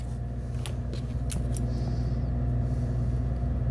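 A steady low mechanical hum, with three short sharp clicks in the first second and a half from balsa sticks being handled and cut with a hobby knife.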